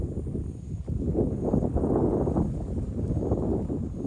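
Thunder rumbling low and continuously, swelling a little after a second in and easing off toward the end.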